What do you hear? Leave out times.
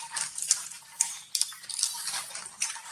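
Dry fallen leaves rustling and crackling in quick, irregular crisp snaps, over a faint steady low hum.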